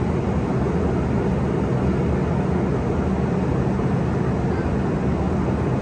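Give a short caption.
Steady cabin noise of an Embraer ERJ145 airliner in cruise: the even low drone of its rear-mounted Rolls-Royce AE3007 turbofans blended with the rush of airflow, unchanging throughout.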